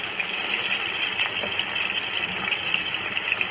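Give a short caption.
Masala-coated squid rings deep-frying in hot oil in a kadai: a steady sizzle with fine crackling as the pieces are dropped into the oil.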